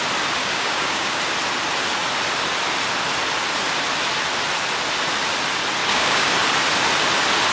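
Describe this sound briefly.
Steady rain falling as an even hiss.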